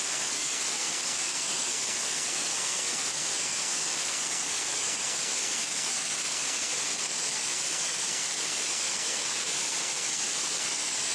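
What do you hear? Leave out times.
Large waterfall pouring down tiers of rock ledges: a steady, loud rush of falling water.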